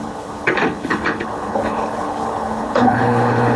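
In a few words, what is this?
knocks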